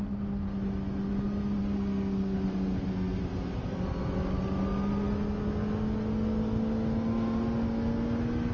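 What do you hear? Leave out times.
Suzuki GSX-R1000 K4's inline-four engine running at high revs on track, its pitch rising and falling gently as the throttle changes through corners, under heavy wind rush on the microphone.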